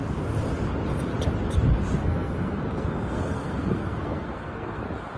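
Steady wind rumble on the microphone, with a single low thump about one and a half seconds in.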